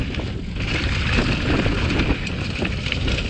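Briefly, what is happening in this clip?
Wind buffeting an action camera's microphone while a hardtail cross-country mountain bike rolls fast down a rocky gravel trail, with tyres on loose stones and the bike rattling and knocking over the rough ground.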